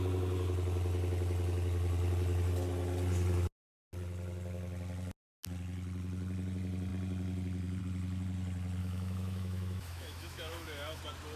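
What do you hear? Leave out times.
Dodge Charger V8 started up: the starter cranks briefly.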